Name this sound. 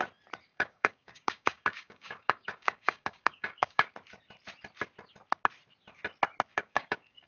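knife chopping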